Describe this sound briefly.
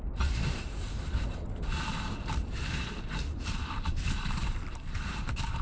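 Clear slime being kneaded and folded by hand through a tray of loose polystyrene foam beads: a dense, continuous crunching crackle of the tiny foam balls being pressed and rubbed together.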